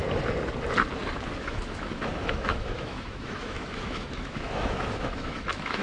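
Mountain bike rolling along a dirt trail: steady tyre and wind noise with scattered clicks and rattles from the bike.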